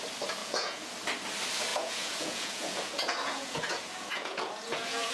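Metal ladle scraping and clanking rapidly against a wok while food sizzles and fries in it.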